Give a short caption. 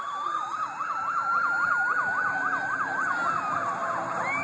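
Several police car sirens sounding at once, overlapping fast warbling yelps with slow rising-and-falling wails, switching patterns as the escort passes.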